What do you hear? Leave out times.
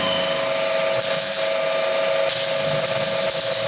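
Arc welding on a sheet-metal motorcycle sidecar body: the arc crackles and hisses in three short runs with pauses between, over a steady hum.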